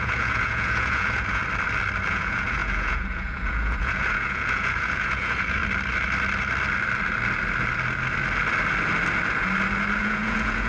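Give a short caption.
Snowmobile engine running at a steady cruising speed, with a constant rushing hiss.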